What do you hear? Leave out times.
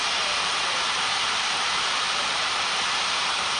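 Steam hissing steadily and loudly from the standing LMS Jubilee class steam locomotive 45596 Bahamas, an unbroken roar of escaping steam that holds the same level throughout.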